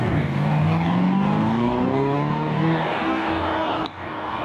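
Aston Martin DBX's twin-turbo V8 accelerating hard away, its engine note rising steadily for about three seconds and then holding. The sound cuts off abruptly about four seconds in.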